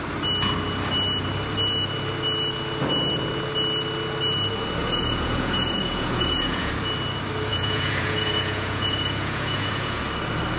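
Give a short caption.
Small crane truck's reversing alarm beeping as it manoeuvres.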